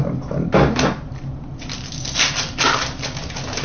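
Trading cards being handled: a run of rustling and small clicks as the cards slide and flick against each other, starting about two seconds in.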